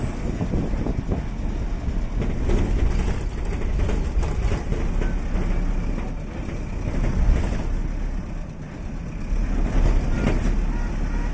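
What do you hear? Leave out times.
Steady low rumble of a moving bus on the road, with frequent short rattles and knocks.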